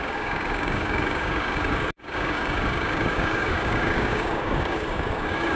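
Yamaha SZ single-cylinder motorcycle running on the move, with steady wind rush on the microphone. The sound cuts out completely for a moment about a third of the way in, then resumes.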